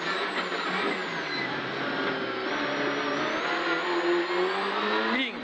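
Citroën Saxo rally car's engine heard from inside the cabin, pulling hard under load with the revs holding and climbing in third gear. Shortly before the end the engine note falls away as the car comes off the throttle and shifts down to second.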